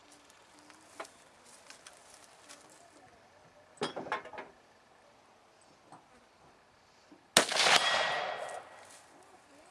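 A single shot from a Stag Arms AR-style rifle in 6.8 SPC: a sharp crack about three-quarters of the way in, with a long echoing tail. Under half a second later comes a second, fainter crack and a steady metallic ring, typical of the bullet striking a steel gong target at 100 yards.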